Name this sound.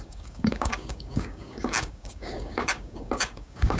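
signing hands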